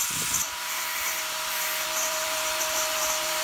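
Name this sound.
angle grinder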